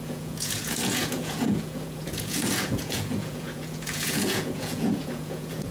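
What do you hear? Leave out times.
Food-prep handling noises: about eight short, irregular rustles and crunches as fresh greens and plastic food containers are handled on a kitchen counter, over a faint steady low hum.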